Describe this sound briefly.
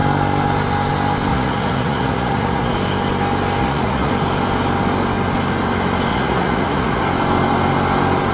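A truck's engine running at steady road speed, heard from inside the cab, its pitch shifting in steps several times as the revs change.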